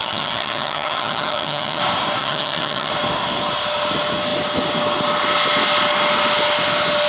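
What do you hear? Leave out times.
Airbus A320neo's Pratt & Whitney PW1100G geared turbofan engines running at taxi power: a continuous jet noise with one steady tone held throughout.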